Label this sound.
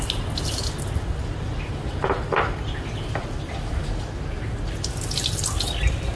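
strainer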